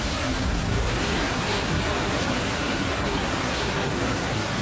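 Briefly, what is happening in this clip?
Steady outdoor background noise with a low rumble of wind on the microphone and a few faint, short high chirps. No clear dog sounds stand out.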